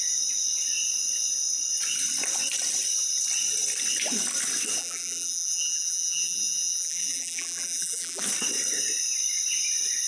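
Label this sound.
water splashing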